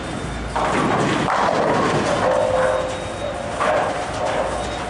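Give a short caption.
Bowling alley din: scattered thuds and clatters of balls and pins, with voices now and then.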